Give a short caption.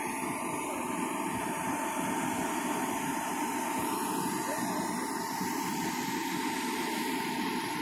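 A fire engine running steadily, with a constant high whine over a broad low rumble.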